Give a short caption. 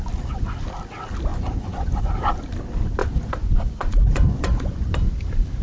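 A wooden spoon stirring garlic frying in butter in a Trangia sauté pan.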